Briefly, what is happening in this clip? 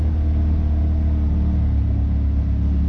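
Side-by-side UTV engine running steadily under light throttle while driving a dirt trail, heard from inside the cab.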